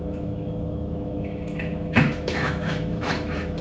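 A few light knife taps on a chopping board as vegetables are sliced, the sharpest a little over two seconds in, over a steady low hum.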